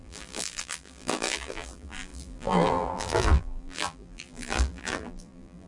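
Cooked shell of a giant crayfish being cracked and pulled apart by gloved hands: a run of irregular sharp cracks and snaps with crinkling and a few dull knocks.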